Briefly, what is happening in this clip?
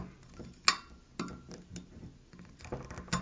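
Waiter's corkscrew being twisted into a wine bottle's natural cork.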